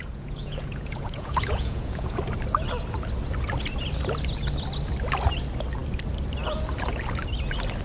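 Birds chirping and singing, with a quick run of repeated high notes about two seconds in, over the steady lapping and trickling of water around a paddled kayak.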